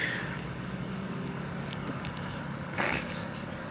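A person chugging a can of carbonated grapefruit water, mostly quiet, then one short breathy sound about three seconds in as the drinking ends.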